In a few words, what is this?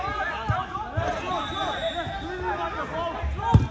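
football kick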